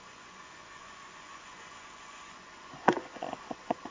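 Digitrax sound decoder playing a GE U33C diesel prime mover sound at idle through a tiny model-locomotive speaker, faint and steady. About three seconds in come a sharp click and a quick run of further clicks and knocks.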